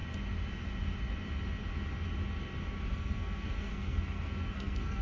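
Steady low hum and air noise inside the cabin of an Airbus A350-900 parked at the stand, from the cabin ventilation, with no engines running.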